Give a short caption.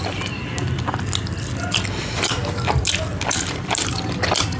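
Close-miked mouth sounds of a person biting and chewing chicken curry with rice.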